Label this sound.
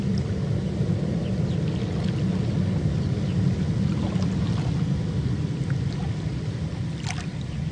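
ambient rumble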